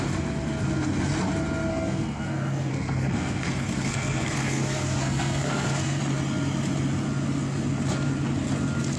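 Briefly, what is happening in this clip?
Komatsu tracked excavator's diesel engine running under load as it tears apart a wooden building, with wood cracking and splintering and debris crashing down several times. A beeping alarm comes and goes.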